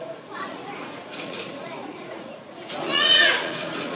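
Children's voices murmuring in the audience, with one child's loud, high-pitched squeal about three seconds in.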